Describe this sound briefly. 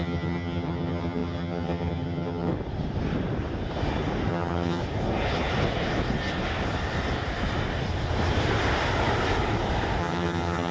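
McDonnell Douglas MD-83's two rear-mounted Pratt & Whitney JT8D-219 turbofans spooling up to takeoff power.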